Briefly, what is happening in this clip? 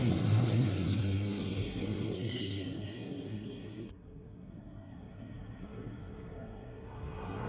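Jet aircraft engines as a large jet comes in to land.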